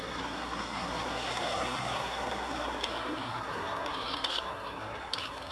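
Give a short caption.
CP diesel multiple unit passing.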